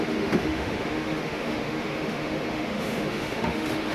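Steady low hum of running indoor machinery, with a faint tick about half a second in.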